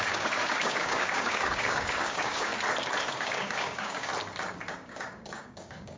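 Audience applauding, the applause thinning to scattered separate claps and fading over the last couple of seconds.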